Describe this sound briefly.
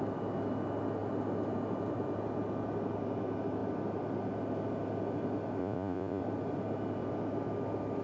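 Steady cabin noise of a jet airliner in flight: an even rush of engine and airflow noise with a thin steady whine riding over it.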